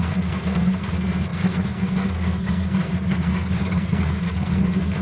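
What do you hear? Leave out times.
Kronen industrial abrasive-drum root peeler running with a load of taro: a steady, loud low motor hum under the rough scraping rumble of the corms tumbling against the abrasive disc and drum wall.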